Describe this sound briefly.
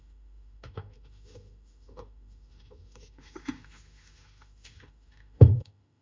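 Ridged glass plate and black metal baking pan handled against each other, with small clinks and knocks, as the frittata pan is turned upside down onto the plate.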